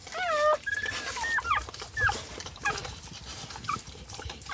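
Newborn Brittany puppies squeaking in a string of short, high, wavering cries. The longest and loudest comes about half a second in, and brief squeaks follow irregularly.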